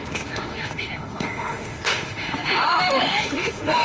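A single sharp crack of a softball pitch meeting bat or glove at home plate about halfway through. High-pitched shouts from players or spectators follow.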